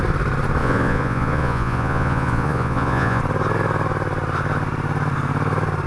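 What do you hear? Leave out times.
Motorcycle engine climbing a steep dirt hill, its note rising and falling as the throttle works.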